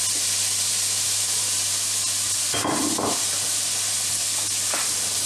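Chopped leek sizzling steadily in a hot frying pan. Two sharp knocks come close together about three seconds in.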